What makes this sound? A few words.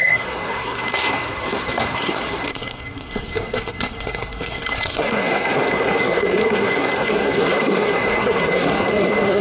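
water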